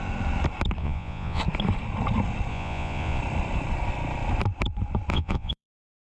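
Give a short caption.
Dirt bike engine revving up and dropping off again and again as it is ridden round a motocross track, with scattered sharp knocks and clatter from the bike.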